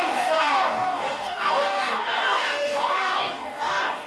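Several voices of a congregation calling out and talking over one another in excited reaction, in a large hall.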